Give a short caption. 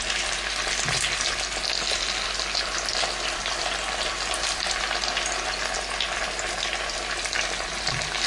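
Butter foaming and sizzling faintly in a wok pan, with a few light taps as ravioli are laid into it with a spatula.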